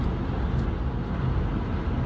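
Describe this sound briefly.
Ford F-350 pickup carrying a truck camper, driving on a dirt and gravel road: steady engine and tyre noise heard from inside the cab.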